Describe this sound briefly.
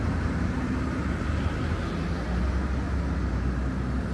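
Downtown street traffic: a steady wash of passing cars.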